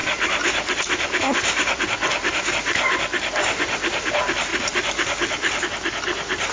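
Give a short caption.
Rough collie mother panting rapidly while her one-week-old puppies nurse, with small squeaks from the puppies.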